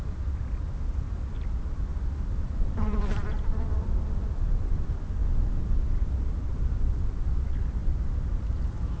La Crau, Saint-Martin-de-Crau, Frankreich - La Crau. Insects, birds and an aeroplane
Soundscape of the Crau, an arid stony desert area. Unfortunately also close to Marseille airport... otherwise it would just be insects and birds.
Binaural recording. Artificial head microphone set up on a stone heap. Microphone facing north east. Recorded with a Sound Devices 702 field recorder and a modified Crown - SASS setup incorporating two Sennheiser mkh 20 microphones.
17 October 2021, 13:04